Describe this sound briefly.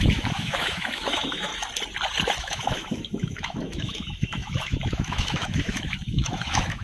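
Irregular splashing and sloshing of shallow muddy water as hands grope for and grab fish.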